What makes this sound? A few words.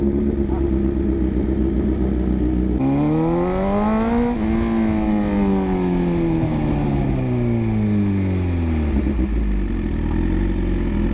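motorcycle engine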